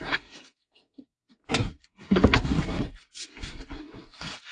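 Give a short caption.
Irregular knocks, thunks and scrapes of a radiator and its plastic and metal mounting parts being shifted and worked loose by hand.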